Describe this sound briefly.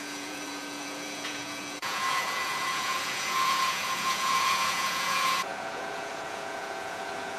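Bomar Workline 510.350 DG horizontal band saw cutting through steel stock: a steady rasping hiss over a motor hum, with a few louder scrapes.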